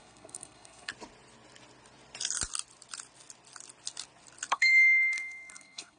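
Close-up biting and crunchy chewing of crispy roast pork (lechon), with one loud crunching bite about two and a half seconds in. Near the end a single bright ringing ding sounds and fades over about a second.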